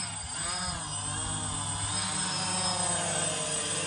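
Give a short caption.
Quadcopter drone with a DJI Phantom 1 body flying overhead: the steady multi-toned hum and whine of its four motors and propellers.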